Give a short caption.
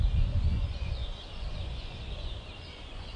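Many small birds chirping all together in a dense, continuous chorus.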